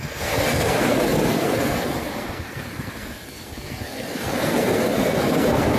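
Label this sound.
sea waves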